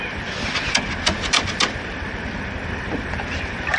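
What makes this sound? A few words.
canoe paddle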